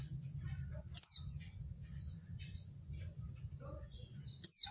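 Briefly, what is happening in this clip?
Female white-eye (pleci) calling.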